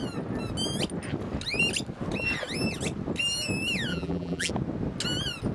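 Squeaky rubber ball being chewed by a Siberian husky, giving a rapid run of short, high squeaks that rise and fall in pitch. The squeaks stop near the end.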